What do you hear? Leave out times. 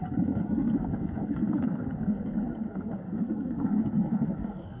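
Scuba diver's own breathing through a regulator.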